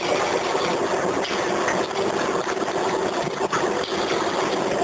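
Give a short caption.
Potato-chips pouch packing machine running: a steady mechanical hum with a constant low tone, broken by light clicks and knocks at irregular intervals.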